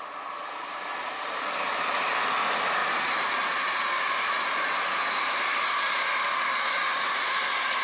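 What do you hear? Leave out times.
ScotRail Class 380 electric multiple unit approaching and running past on the track.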